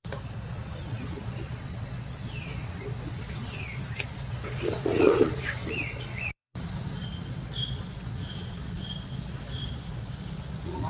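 Steady high-pitched insect chorus, with a low rumble beneath it. About four and a half seconds in there is one brief louder sound, among a few faint short chirps, and the audio cuts out completely for a moment twice.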